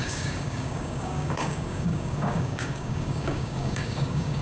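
A handful of light, sharp clicks scattered over a few seconds, the loudest about a second in, over a low steady hum.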